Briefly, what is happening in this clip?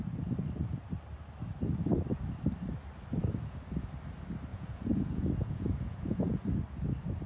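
Wind buffeting the microphone in irregular gusts.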